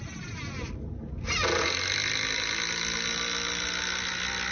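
Cordless DeWalt impact driver sinking a 4.5-inch FastenMaster structural screw into green white oak with no pilot hole. It runs lighter for about the first second, then from about one and a half seconds in it impacts loudly and steadily as the screw bites into the hard wood.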